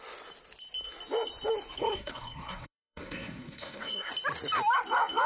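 Dogs barking and yelping: a few short barks about one and a half seconds in, then higher, wavering yelps near the end, with a brief dropout in between.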